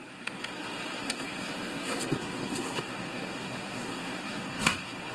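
Light clicks and taps of a hand tool working on a plastic mower part on a workbench, with a sharper knock about four and a half seconds in and another just after, over a steady workshop hum.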